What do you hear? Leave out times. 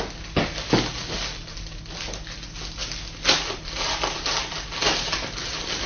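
Plastic packaging crinkling and rustling in irregular bursts as a packaged apron is handled and opened.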